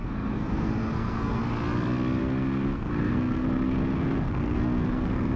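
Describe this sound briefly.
Supermoto motorcycle engine accelerating through the gears, its pitch rising several times with short breaks at the shifts, over a steady rush of wind noise.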